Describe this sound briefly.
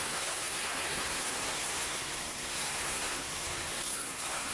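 Surf washing onto a pebble beach, swelling and ebbing.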